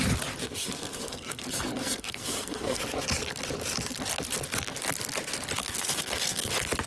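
Cardboard shipping box being opened by hand: its tape, flaps and cardboard packaging rustling and crinkling in a run of irregular sharp crackles.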